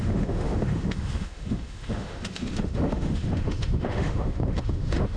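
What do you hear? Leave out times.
Wind blowing across the camera's microphone.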